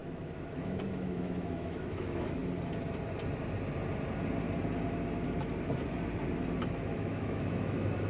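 Tractor engine running steadily under way, a low drone that grows stronger near the end, with a few faint clicks.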